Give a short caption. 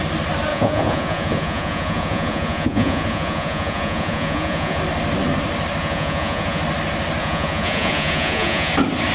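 Steady, loud drone of running sawmill machinery, with a few short knocks as wooden slabs are handled.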